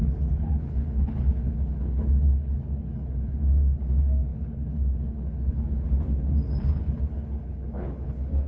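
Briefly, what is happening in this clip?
Sheffield Supertram tram running along its track, heard from inside the car: a steady low rumble with a constant motor hum.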